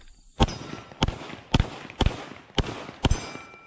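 Six 9mm pistol shots from a Glock 34, fired about half a second apart in a fast drill across several targets. After the last shot a faint thin ring lingers, as of a hit steel plate.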